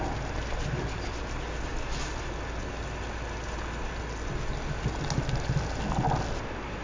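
Water boiling in a stainless steel saucepan on a gas stove: a steady bubbling hiss.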